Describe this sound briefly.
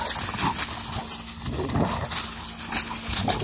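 Bullmastiff and Cane Corso play-fighting, with scattered short play growls.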